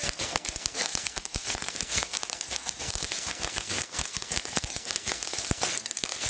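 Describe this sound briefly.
Several hand-held fireworks fountains on long poles spraying sparks, a continuous dense crackling hiss.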